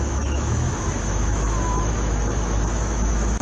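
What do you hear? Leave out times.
Steady high-pitched drone of insects.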